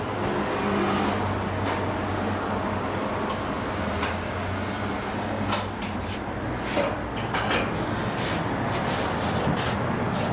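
Kitchen ambience: a steady low hum over background noise, with scattered light knocks and clicks.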